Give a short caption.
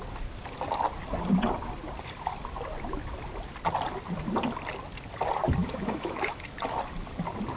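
Water gurgling and splashing unevenly along the hull of a canoe being paddled across calm water.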